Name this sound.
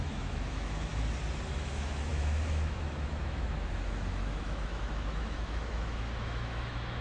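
traffic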